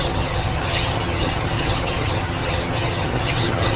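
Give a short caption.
Chef knife edge being stroked back and forth on a wet whetstone, an unbroken run of rasping strokes: steel being ground off the bevel to raise a burr.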